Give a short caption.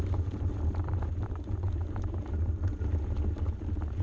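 Mountain bike descending a steep dirt single track, heard from a bike- or rider-mounted camera: steady low rumble of wind and trail on the microphone, with frequent knocks and rattles as the bike goes over roots and rocks.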